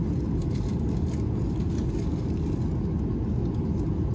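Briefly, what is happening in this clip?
Steady cabin noise of a Boeing 737-8 MAX in flight: a deep, even rumble of its CFM LEAP-1B engines and the air rushing past the fuselage.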